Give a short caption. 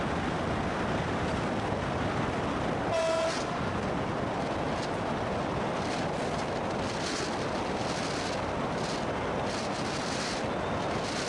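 Class 66 diesel locomotive hauling a freight train, its engine and running gear heard from a car keeping pace alongside, under steady road and wind noise.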